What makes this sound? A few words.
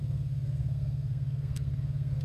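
engine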